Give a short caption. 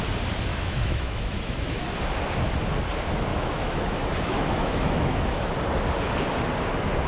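Strong wind blowing across the microphone: a loud, steady rush of noise that swells and eases with the gusts.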